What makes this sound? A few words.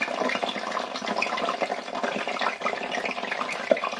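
deep fryer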